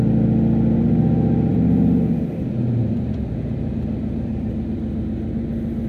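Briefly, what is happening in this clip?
Turbocharged Chevrolet Silverado's engine and lightning-style double-exit exhaust, heard from inside the cab. It speeds up briefly, eases back to a steady cruise.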